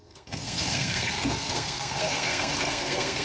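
Hot vegetable stock being poured from a pot into a glass jar: a steady stream of liquid splashing and filling. It starts about two-thirds of half a second in and keeps an even level.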